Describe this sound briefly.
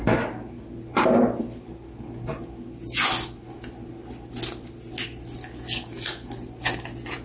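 Masking tape being pulled off its roll and handled on paper.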